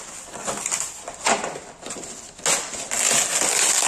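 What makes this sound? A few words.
plastic bag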